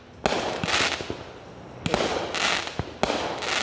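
Aerial fireworks going off: three sharp bangs, each followed by a loud hissing burst as the stars spread and burn.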